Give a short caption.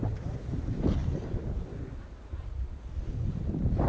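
Wind buffeting an action camera's microphone as a skier descends, a steady low rumble.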